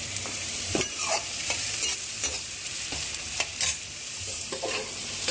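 Onions frying in hot oil in a pan, a steady sizzle, while a spoon stirs and scrapes the pan in irregular clinks.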